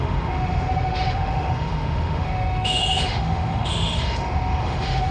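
Jet airliner engines running at a distance: a steady low rumble with a faint on-off whine. Two short high chirps about two and a half and three and a half seconds in.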